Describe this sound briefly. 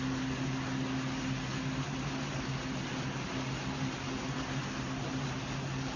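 Twin steam jet-cook injectors blowing live steam into water in a large stainless vessel, making a loud, steady rushing roar with a low hum underneath.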